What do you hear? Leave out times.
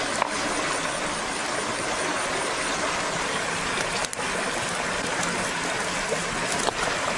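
A steady rushing hiss, like running water, with scattered light knocks and clinks.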